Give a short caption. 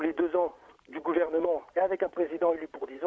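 Speech only: a listener talking on continuously, his voice narrow and cut off at the top as over a telephone line.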